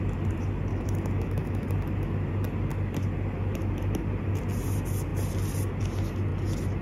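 Fingernails tapping and scratching lightly on a white cardboard Apple Pencil (2nd generation) box, a scatter of faint, irregular taps.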